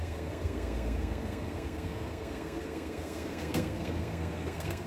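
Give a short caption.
71-631-02.02 low-floor tram running.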